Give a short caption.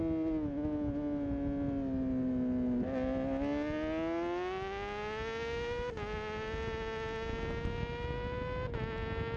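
Middleweight superbike engine at high revs, heard from a camera on the bike with wind noise underneath.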